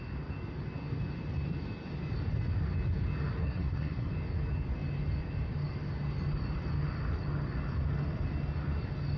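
Low, steady rumble of a slow-moving rail work train pulling away down the track, with diesel engine drone and the rumble of its rail cars; it grows a little louder about two seconds in.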